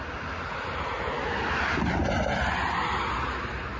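A car passes along the street, its tyre and engine noise swelling to a peak about halfway through and then fading, with a few low thumps as it goes by.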